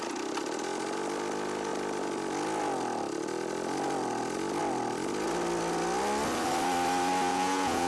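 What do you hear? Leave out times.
A vintage 1926–27 mahogany speedboat's engine running under way, heard from on board with water and wind rush.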